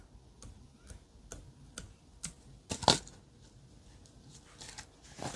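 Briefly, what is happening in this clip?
Plastic makeup packaging being handled and opened: scattered clicks and taps of plastic on plastic.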